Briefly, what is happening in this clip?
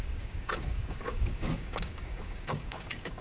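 Scattered sharp clicks and knocks of fishing gear being handled in the bottom of a small wooden boat.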